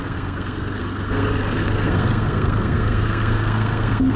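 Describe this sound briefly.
KTM 690 Enduro single-cylinder motorcycle engine running under way on a rough road.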